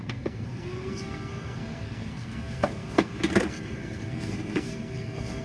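Small robot vacuum cleaner switched on: its motor starts about half a second in with a steady whine and keeps running. A few sharp knocks come near the middle as it is handled and set down on the floor.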